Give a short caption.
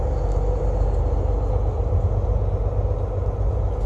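Steady road and engine noise heard inside a moving vehicle's cabin: a continuous low rumble with tyre noise.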